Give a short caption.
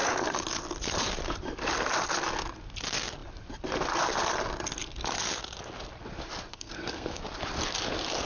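Handfuls of metal coins clinking and jingling as they are dropped into a cloth backpack, in several short bursts.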